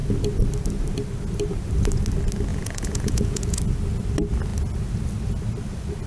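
Water sloshing in a green plastic gold pan as it is dipped and swirled in a running creek, with scattered light clicks and one sharp click about four seconds in.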